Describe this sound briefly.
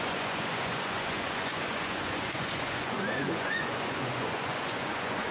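Steady hiss of rain-forest background noise.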